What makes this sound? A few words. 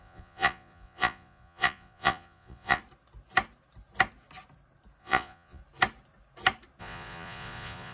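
knife chopping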